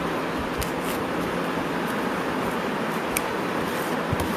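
Steady noise of a running ceiling fan, with a few faint clicks of a cardboard cut-out being handled.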